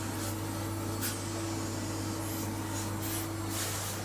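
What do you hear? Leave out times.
Hot-water upholstery extraction machine running steadily while its hand wand sprays and vacuums water out of a fabric office chair seat. The wand head rubs and scrapes across the upholstery, with short hissing spurts over a constant hum.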